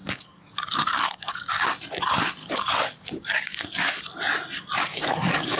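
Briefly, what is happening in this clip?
Crisp glucose biscuits being bitten and chewed: a quick, continuous run of dry crunches.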